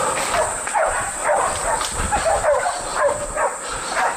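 Hunting dogs barking over and over at a bailed feral boar, about two barks a second, each bark short and dropping in pitch.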